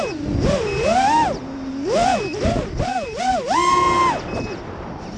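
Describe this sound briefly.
FPV quadcopter's electric motors and propellers whining, heard from the camera on board.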